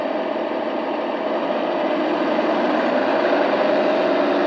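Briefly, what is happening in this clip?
Sound module of a G-scale model DB class 260 diesel shunting locomotive.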